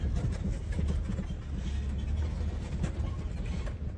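Jeep Wrangler Rubicon crawling slowly over a rocky, bumpy trail: a steady low rumble from the engine and drivetrain, with frequent knocks and rattles as it jolts over the rocks.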